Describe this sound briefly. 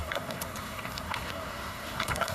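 Foil seal being peeled and torn off a plastic tub of shisha tobacco, making scattered small crackles and clicks.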